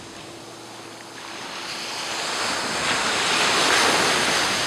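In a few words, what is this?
ocean waves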